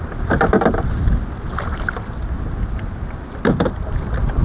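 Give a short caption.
Wind rumbling on the microphone, with a few sharp knocks in a kayak.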